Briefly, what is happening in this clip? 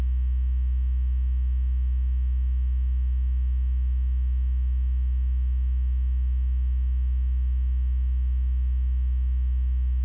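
Steady low electrical hum with a stack of even overtones, unchanging throughout, broken only by four faint clicks.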